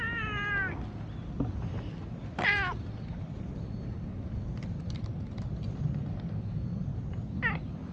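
Brown tabby cat meowing three times: a long, wavering meow near the start, a short loud one about two and a half seconds in, and a brief falling meow near the end.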